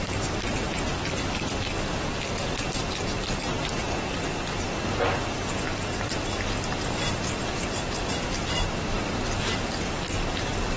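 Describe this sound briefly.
A cat eating shredded food off a flat tray: faint, irregular small clicks of licking and chewing.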